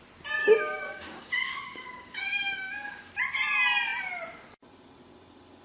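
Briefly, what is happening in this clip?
Domestic cats meowing in a string of separate clips.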